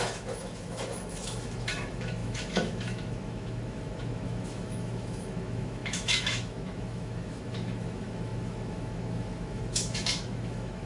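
Small metal parts clinking and knocking against a transmission case as it is assembled by hand, a few scattered clinks over a steady low hum.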